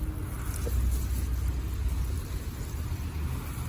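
Water spraying from a Gardena hose spray nozzle onto gravelly mineral bonsai substrate, a steady hiss and patter of spray on grit, over a steady low rumble.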